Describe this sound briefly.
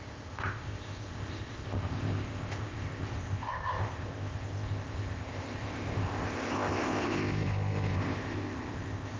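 Street traffic: a vehicle passes.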